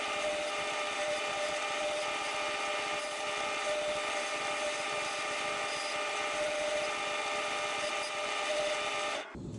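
Bench drill press running at a steady speed with a felt polishing wheel in the chuck: a constant motor whine that holds unchanged, then stops abruptly near the end.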